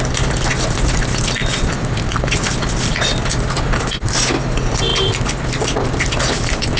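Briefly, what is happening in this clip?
Close-miked eating by hand: wet chewing and mouth clicks, and fingers working rice and egg curry on a steel plate, making many small crackling clicks. A steady low hum runs underneath.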